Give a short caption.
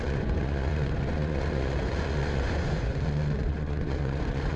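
Honda Civic four-cylinder engine heard from inside the cabin on an autocross run, revving hard.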